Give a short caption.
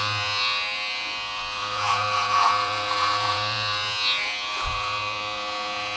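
Electric clippers buzzing steadily as they shear the yarn pile of a tufted rug.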